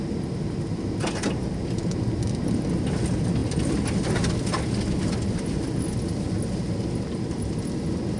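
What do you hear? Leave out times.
Car heard from inside the cabin, driving on a rough dirt track: a steady low engine and tyre rumble, with a few short knocks and rattles as it goes over bumps.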